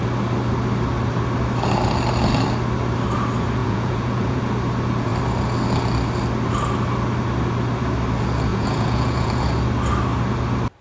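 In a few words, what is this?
hum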